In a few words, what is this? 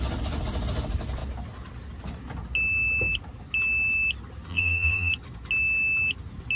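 engine alarm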